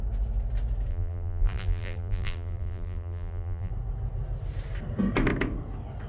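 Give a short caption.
A steady low rumble with scattered metal knocks and clanks.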